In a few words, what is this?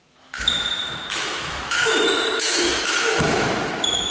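table tennis ball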